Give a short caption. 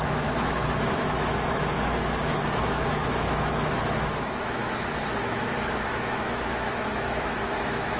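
Ship's engine-room machinery running steadily: a loud, continuous mechanical drone with a low hum.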